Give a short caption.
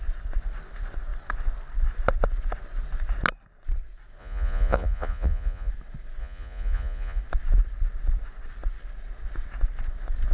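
Wind buffeting a helmet-mounted camera's microphone and the low rumble of mountain bike tyres on dry dirt singletrack, broken by frequent sharp clicks and knocks as the bike rattles over bumps.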